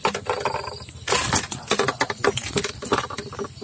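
Irregular rustling, slaps and clicks as a freshly hooked lembat catfish thrashes on the line and in the hand among pond weeds and grass.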